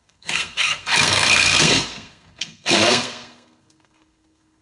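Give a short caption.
Cordless drill driving screws into ceiling drywall.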